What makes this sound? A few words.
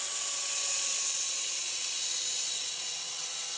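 angle grinder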